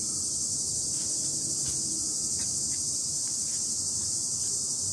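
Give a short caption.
A steady, high-pitched chorus of insects shrilling without a break.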